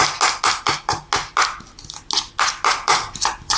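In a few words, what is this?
mixing bowl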